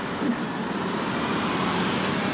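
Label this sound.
traffic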